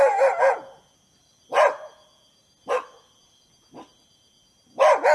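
A dog barking: a quick run of barks at the start, then single barks about one and a half and two and a half seconds in, a faint one a second later, and another quick run near the end.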